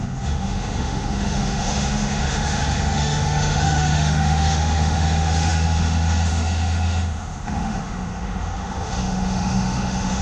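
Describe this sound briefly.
Straight-piped Caterpillar C10 diesel of a Peterbilt 357 roll-off truck pulling down the highway, heard from inside a following car over road noise.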